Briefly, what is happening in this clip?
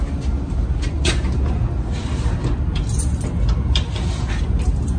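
Shoes being taken off at a shoe rack: scattered light clicks and rattles over a steady low rumble.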